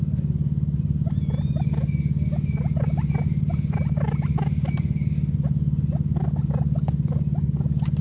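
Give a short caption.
A steady low hum under birds calling.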